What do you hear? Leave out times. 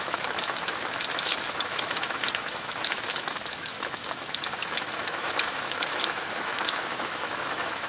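Heavy rain drumming steadily on a tent's fabric.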